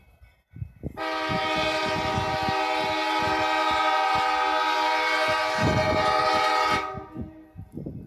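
Air horn of an approaching EMD GP38-series diesel locomotive sounding one long, steady chord for about six seconds, cutting off near the end, with low knocks and rumble of the train underneath.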